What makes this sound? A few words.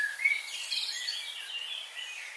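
birds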